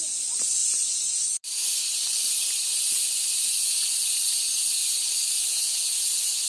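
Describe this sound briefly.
Steady high-pitched insect chorus filling the forest, an even hiss with no low rumble.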